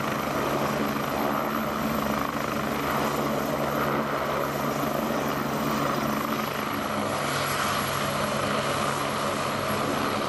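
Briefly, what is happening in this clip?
Agusta A109E Power twin-turbine helicopter running close by as it sets down and moves off on its wheels.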